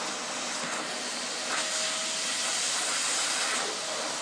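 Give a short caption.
Vacuum cleaner running, a steady airy suction hiss.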